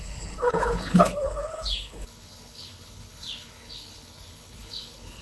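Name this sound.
cat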